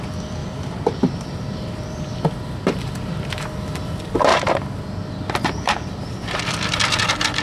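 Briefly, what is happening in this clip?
Cat crunching dry kibble: scattered sharp crunches and a longer crackly stretch of chewing.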